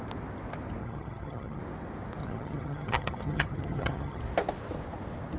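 Wind rumbling on the phone's microphone over the sea, with a few sharp clicks and knocks, the loudest about two and a half to four and a half seconds in.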